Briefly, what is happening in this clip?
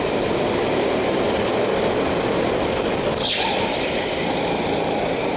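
Go-kart motor running hard, heard from the driver's seat, its pitch rising and falling as the kart goes through the corners. A few sharp knocks cut through it.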